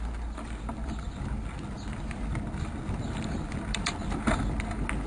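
Steady low rumble of rolling along rough, potholed asphalt, with a few sharp knocks and rattles starting about three and a half seconds in as the ride jolts over bumps.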